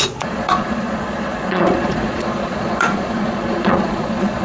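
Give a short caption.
Kitchen clatter: a wooden spoon stirring and scraping in a stainless steel pot, with glass jars and a metal pot lid knocking and clinking. It is a long run of separate sharp clinks and knocks.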